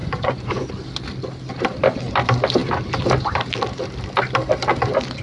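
Gill net being hauled into a boat: a rapid, irregular patter of taps and slaps as mesh, floats and caught mullet hit the deck, over a low steady hum.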